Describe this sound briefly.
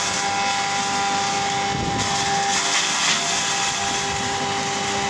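A 3 HP commercial gravy machine (onion-paste grinder) running steadily with a motor hum while it grinds peeled onions into paste.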